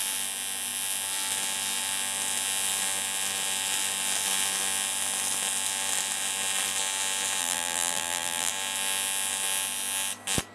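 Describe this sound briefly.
AC TIG welding arc buzzing steadily while filling a small hole in a cast aluminium motorcycle crankcase.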